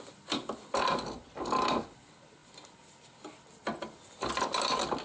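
A socket ratchet wrench clicking in three short runs, with a sharp click at the start, as the bolt on a bandsaw blade-guide bearing holder is tightened back together.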